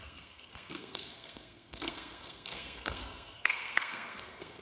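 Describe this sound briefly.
Lábtoll-labda shuttlecock kicked back and forth over the net: sharp irregular kick taps, with footsteps and a few brief shoe squeaks on the sports-hall floor. The knocks echo in the large hall.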